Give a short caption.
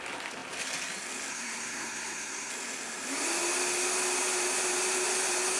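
Vitamix blender blending soaked almonds and water into almond milk. After a short click.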